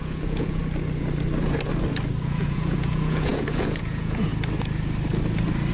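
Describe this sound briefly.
Motorcycle engine running while riding along.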